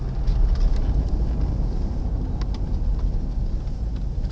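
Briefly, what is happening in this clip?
Jeep Grand Cherokee WJ with the 4.7-litre V8, heard from inside the cabin while driving: a steady low engine hum over road rumble. A few light ticks sound now and then.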